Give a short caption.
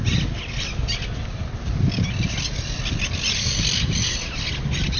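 A flock of monk parakeets squawking and chattering, many short harsh calls overlapping in quick succession.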